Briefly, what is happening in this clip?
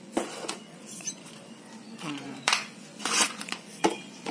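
Sharp clicks and knocks of hard plastic and metal, a string of separate strikes, as a flat mop's handle and plastic mop head are handled and fitted together.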